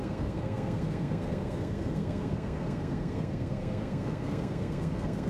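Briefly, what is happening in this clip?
Airbus A380-800 cabin noise from inside the cabin during takeoff and initial climb: a loud, steady rumble of engines and rushing air, with faint steady whine tones on top.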